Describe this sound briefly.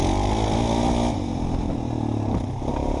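Honda ATV engine running under way, its pitch rising and falling with the throttle as it rides along a trail.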